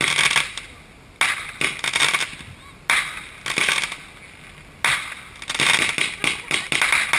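Aerial fireworks going off: a handful of sharp bangs a second or so apart as shells burst, then a quick run of many crackling pops about six seconds in.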